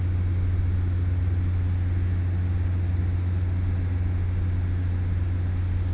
Next to the station, small Town
Taitung County, Taiwan